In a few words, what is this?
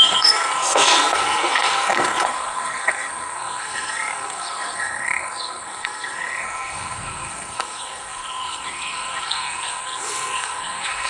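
birds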